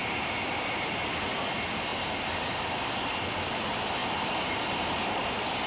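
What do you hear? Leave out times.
Heavy-rail subway car running through a tunnel, heard from inside the car: a loud, steady roar of wheels on rail, with faint high steady tones over it.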